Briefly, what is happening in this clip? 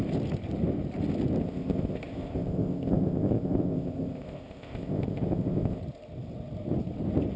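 Mountain bike rolling over a rough dirt trail: a low, fluctuating rumble of wind buffeting the microphone and tyres on dirt, with frequent knocks and rattles from the bike over bumps.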